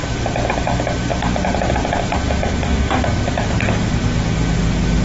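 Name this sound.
stylus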